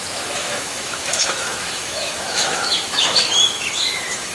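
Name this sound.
birds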